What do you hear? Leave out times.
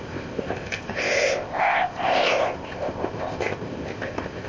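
Close-up crunching and chewing of crispy fried sepat (gourami) fish eaten by hand, with scattered crisp cracks as bits break. A rooster crows in the background.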